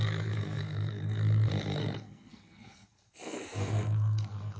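Caracal growling: a low, steady growl that breaks off about two seconds in and starts again about a second later.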